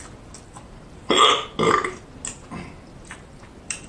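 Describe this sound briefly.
Mouth sounds of a man eating crispy fried chicken skin.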